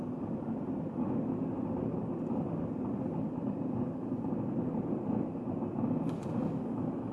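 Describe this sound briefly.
Distant fireworks barrage: many shell bursts blending into a steady rumble.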